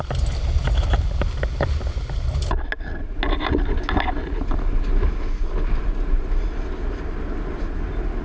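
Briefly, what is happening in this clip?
Small boat under way on choppy sea: engine noise and wind buffeting the camera microphone.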